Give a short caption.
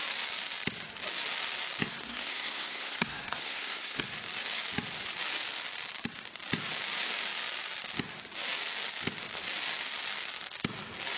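Aerial fireworks firing in quick succession.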